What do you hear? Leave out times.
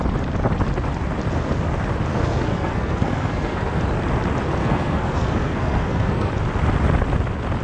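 Wind buffeting the microphone of a camera mounted outside a moving car, a steady low rumble with road noise from the drive beneath it.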